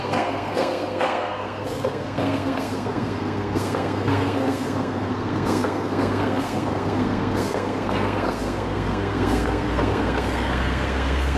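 Vertical packaging machines running in a workshop: a steady mechanical hum with frequent irregular clicks and knocks. A low rumble comes up over the last few seconds.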